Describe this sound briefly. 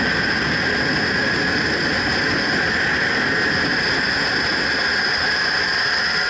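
Steady wind rush and road noise on a helmet-mounted action camera's microphone while a motorcycle rides at speed, with the bike's engine underneath.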